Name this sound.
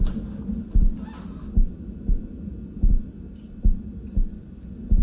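thumping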